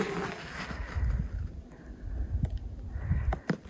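Footsteps in frozen, squeaking snow, with uneven low wind rumble on the microphone and a few sharp clicks from about two and a half seconds in.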